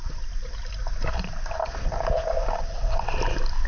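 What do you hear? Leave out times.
Water splashing as a swimmer ducks under the surface.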